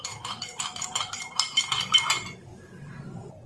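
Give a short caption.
A spoon clinking rapidly against the inside of a small cup while stirring cornflour into water to keep lumps from forming.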